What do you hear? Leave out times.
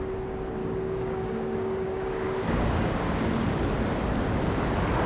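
A steady engine-like drone over wind noise.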